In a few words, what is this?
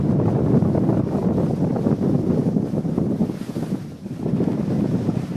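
wind noise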